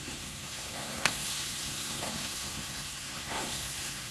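Hamburger patties and ribs sizzling on the grate of a gas grill, a steady hiss, with one sharp click about a second in.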